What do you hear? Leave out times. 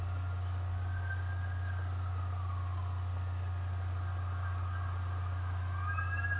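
A steady low hum.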